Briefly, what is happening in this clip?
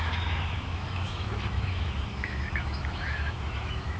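Wild turkeys calling: many short clucks and yelps scattered throughout, over a steady low rumble.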